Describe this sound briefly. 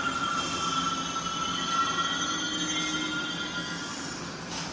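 New York City subway train pulling into a station and braking to a stop.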